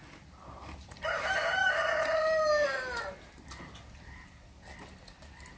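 A rooster crowing once, a single call of about two seconds that drops in pitch as it ends.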